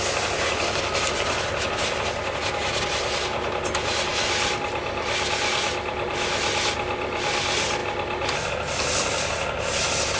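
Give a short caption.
Cloth rag rubbing against a small cherry bowl turning on a wood lathe, wiping on finish: a faint, uneven hiss of rubbing strokes over a steady low hum from the lathe.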